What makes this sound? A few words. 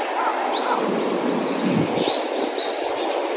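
birds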